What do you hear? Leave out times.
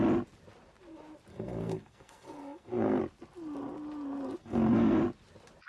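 A series of different animal calls in turn.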